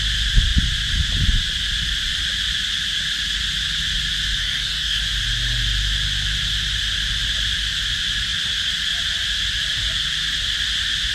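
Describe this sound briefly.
Steady shrill insect chorus, two high pitches held without a break, over a low rumble.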